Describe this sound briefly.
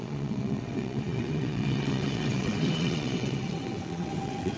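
Double-deck regional electric train running past the platform close by: a steady rumble of wheels on rails.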